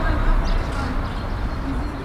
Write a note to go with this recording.
street in front of Hufeland school, only a few pupils around, the sound of a gong, (Sony PCM D50, DPA4060)